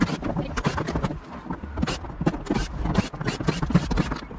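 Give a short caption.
Corrugated iron sheets being handled and loaded onto a trailer, with many quick knocks and clatters of metal.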